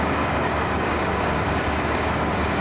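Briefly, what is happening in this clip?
Aerial ladder fire truck's engine running steadily with a dense, even drone.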